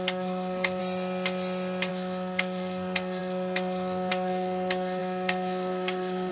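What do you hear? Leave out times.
Portable bucket milking machine running during milking.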